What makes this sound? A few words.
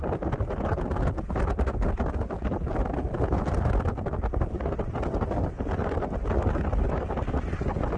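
car wind noise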